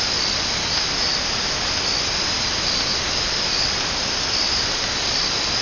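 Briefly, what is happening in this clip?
Steady forest insect chorus, a high shrill band with regular pulsing, over a constant hiss.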